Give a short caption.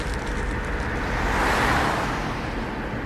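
Steady engine and road noise inside a moving van's cab.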